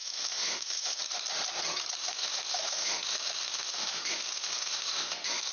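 Score reels and reset relays of a 1974 Bally Champ electromechanical pinball machine clattering through the game-start reset sequence. It is a rapid, dense stream of clicks and clacks as the relays fire and the reels step back to zero.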